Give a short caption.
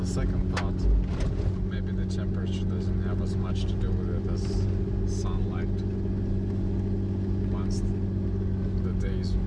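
Toyota Land Cruiser engine and tyre noise heard from inside the cab while driving on a dirt road.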